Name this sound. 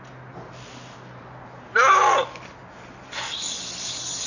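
human voice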